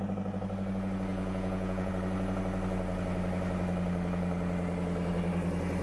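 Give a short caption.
1999 Lotus Esprit's twin-turbo V8 (Type 918) idling just after a start.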